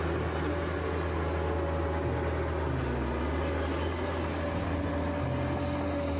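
Liebherr crawler bulldozer's diesel engine running steadily under load as the blade pushes a pile of soil and rock, with a deep steady hum.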